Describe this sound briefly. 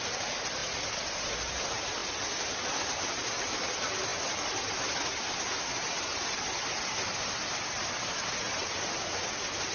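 Floodwater rushing through streets as a steady, loud rush of water noise.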